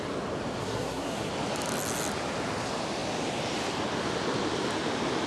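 Steady rush of low surf and shallow water washing over the beach, with a short high hiss about one and a half seconds in.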